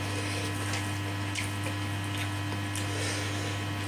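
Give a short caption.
Eating by hand: scattered short clicks and smacks of chewing and of fingers working rice on a plate, at irregular moments, over a steady low electrical hum.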